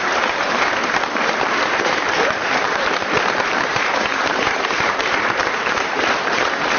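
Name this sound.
applause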